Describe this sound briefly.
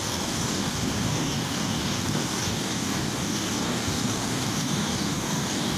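Water from a full reservoir pouring over a concrete dam spillway and crashing into churning white water below, making a loud, steady rushing sound.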